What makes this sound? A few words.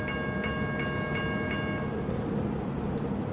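crossing bell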